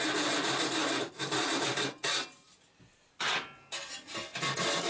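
Hacksaw cutting through a thin metal dome in quick, even strokes. The sawing stops about two seconds in; a second later comes a single knock with a brief metallic ring, and the sawing then resumes.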